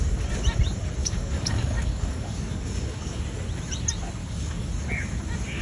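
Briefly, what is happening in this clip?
Button quail (king quail) chicks peeping from under the brooding hen: scattered short, high, thin chirps.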